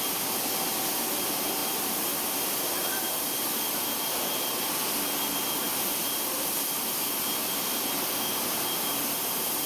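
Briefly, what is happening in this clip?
Steady loud rush of air in an automated paint spray booth, with a thin steady whistle running through it.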